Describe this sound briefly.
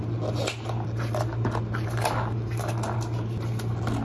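Drink-making at a cafe counter: scattered clinks and knocks of plastic cups and ice over a steady low hum of equipment.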